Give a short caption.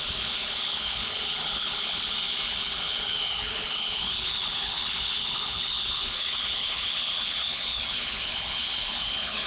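Syma X500 GPS quadcopter drone in flight: its propellers give a steady high-pitched whine that wavers slightly in pitch.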